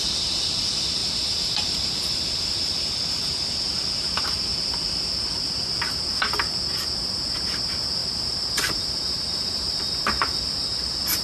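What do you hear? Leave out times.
Steady, high-pitched insect chorus of crickets or cicadas.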